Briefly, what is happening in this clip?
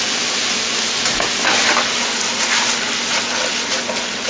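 A beef, cattail and bull thistle stir-fry sizzling in a nonstick frying pan, the pan shaken by its handle with a few light knocks and scrapes. The sizzle fades gradually.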